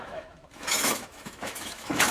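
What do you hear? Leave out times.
Glass bottles clinking and knocking as they are grabbed off a table and bundled into a holdall.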